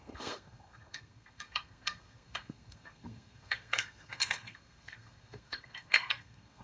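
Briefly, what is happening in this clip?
Metal engine parts of a Porsche 1600 Super flat-four clinking and tapping as they are handled during teardown: a scattered run of short, light strikes.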